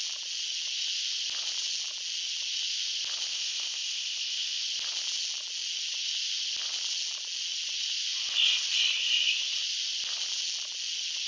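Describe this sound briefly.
Steady analogue static hiss, as from old videotape noise.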